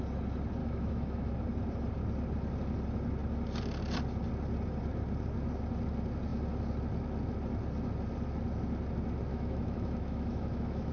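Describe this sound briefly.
Caterpillar C13 ACERT diesel engine of a 2007 MCI D4500CL coach running at a steady speed, heard inside the bus, with a low drone and a steady hum.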